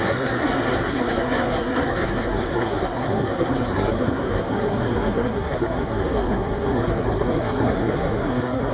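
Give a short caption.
Automatic car wash equipment running, heard from inside the car's cabin: a loud, steady rushing noise.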